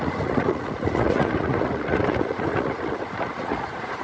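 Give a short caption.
Passenger train running along the track, heard from a carriage window: a continuous rush of wheel and wind noise with a few sharp knocks.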